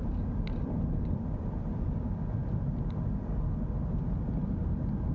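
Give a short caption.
Steady low rumble of a vehicle on the move, road and engine noise picked up by an action camera, with scattered light clicks and rattles.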